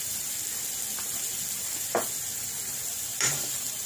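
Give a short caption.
A metal spoon stirring and scraping onions, green chillies and turmeric in a nonstick kadai, over a faint frying sizzle.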